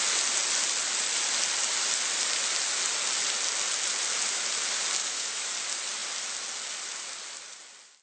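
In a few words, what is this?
rain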